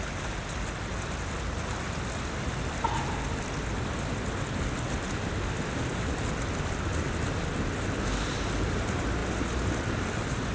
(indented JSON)
{
  "title": "Palais de la Dynastie, Kunstberg, Brussel, Belgique - Fountain",
  "date": "2022-06-15 15:04:00",
  "description": "Trams and cars nearby.\nTech Note : Ambeo Smart Headset binaural → iPhone, listen with headphones.",
  "latitude": "50.84",
  "longitude": "4.36",
  "altitude": "63",
  "timezone": "Europe/Brussels"
}